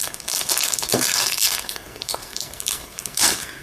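Clear plastic crinkling and crackling as a trading card is worked out of its plastic holder: irregular crackles through the first two seconds, then quieter, with one sharp crackle about three and a half seconds in.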